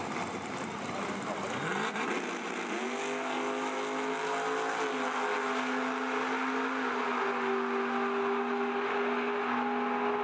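Procharger-supercharged Fox-body Ford Mustang drag car and its opponent launching from the starting line at full throttle: the engine note climbs sharply about two seconds in. The cars then run hard down the strip with a steady, loud engine tone.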